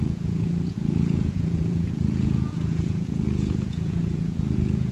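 Mother cat purring steadily while her kittens nurse, a low rumble that rises and falls with each breath.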